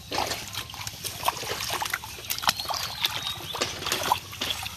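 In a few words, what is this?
waterfowl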